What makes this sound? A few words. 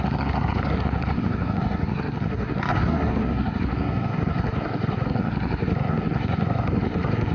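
motorcycle engine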